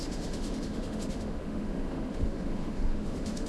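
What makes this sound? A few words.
paintbrush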